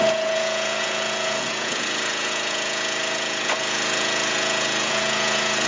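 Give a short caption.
Huskee 22-ton log splitter's gasoline engine running steadily while the splitter works through logs, with occasional faint cracks of wood. The engine is running fine and does not bog down on the big logs.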